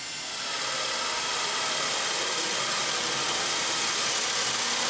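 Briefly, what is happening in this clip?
Worx Switchdriver cordless drill boring a 1-inch spade bit into a pine board, its motor running steadily under load as the bit cuts the wood.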